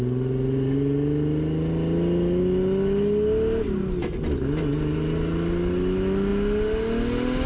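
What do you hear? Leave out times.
Car engine and PGS R154 dog-box gearbox heard from inside the cabin.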